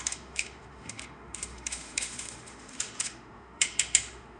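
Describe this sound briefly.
Plastic toy track pieces and parts being handled, with irregular clicking and rattling and a few sharper snaps.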